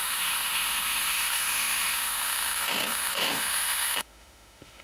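Small electric hobby paint mixer whirring steadily as its thin metal shaft stirs acrylic paint in a small glass jar. It briefly gets louder twice, about three seconds in, then cuts off suddenly near the end.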